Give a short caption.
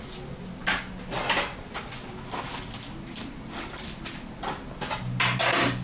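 Hands handling trading cards, foil packs and a metal Upper Deck hockey card tin.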